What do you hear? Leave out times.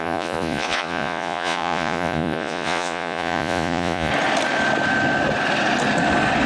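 Skateboard wheels rolling on concrete, with repeated sharp clacks of boards hitting and grinding along a concrete ledge.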